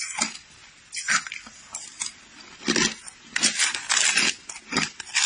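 Crushed ice being crunched between the teeth close to the microphone: irregular sharp crunches, sparse at first, then more frequent and louder from about two and a half seconds in.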